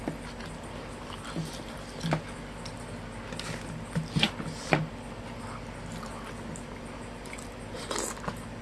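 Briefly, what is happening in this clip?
A person chewing and crunching fried food eaten by hand, with irregular sharp crunches and mouth clicks over faint room noise.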